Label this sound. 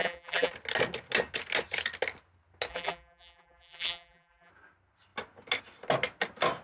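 hand tools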